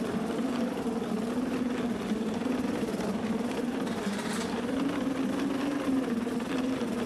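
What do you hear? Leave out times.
Airport moving walkway running.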